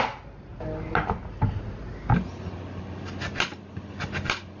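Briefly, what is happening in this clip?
Chef's knife slicing through a zucchini and knocking down onto a cutting board.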